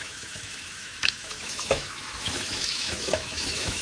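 Cold water from a kitchen tap running onto mussels in a stainless steel colander, splashing through the shells to cool the just-blanched mussels. A few short sharp clicks sound over the steady running water.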